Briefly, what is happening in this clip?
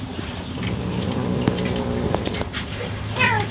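Domestic cats mating.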